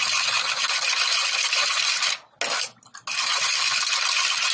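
Spoon stirring quickly in a drinking glass, clinking and scraping against the glass as sugar, vinegar and pineapple juice are mixed. The stirring stops briefly about halfway through, then goes on.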